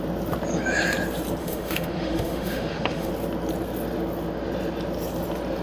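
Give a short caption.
Raw seasoned chicken strips squishing and slapping softly as a hand tosses them in a plastic container.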